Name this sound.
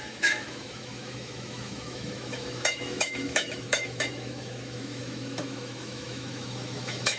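hand tool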